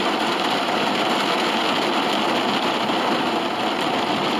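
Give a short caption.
Rain falling on a car's roof and windows, heard from inside the cabin: a steady, even hiss.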